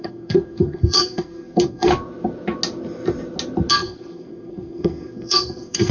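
A string of irregular clicks and light clinks as the white coated flat beater is worked off the beater shaft of a tilt-head KitchenAid stand mixer.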